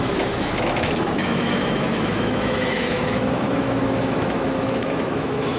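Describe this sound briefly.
Farm machinery at work loading muck: engines running, with a grinding, squealing mechanical noise and a faint steady whine as a loader grab drops manure into a spreader. The noise changes abruptly several times.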